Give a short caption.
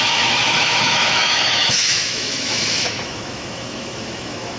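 Milltronics RH-19 CNC mill's carousel tool changer swapping a tool, with compressed air hissing in bursts.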